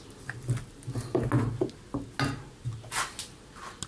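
Wooden spoon stirring a thick sweet-potato filling in a glass bowl: a few short scraping strokes and light knocks of the spoon against the glass.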